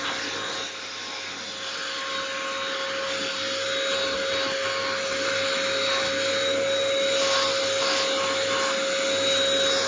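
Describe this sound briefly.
Small electric appliance motor running with a rush of air and a steady whine, its flat nozzle worked over a robot vacuum's pleated HEPA filter to clear out the dust.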